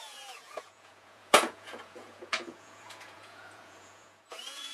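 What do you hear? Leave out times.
DeWalt cordless drill boring into pine in about ten short bursts. Each time the motor whines up to speed and its pitch sags as the bit bites. A few sharp wooden knocks come between bursts.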